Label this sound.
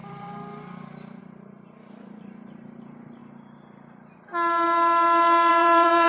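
train horn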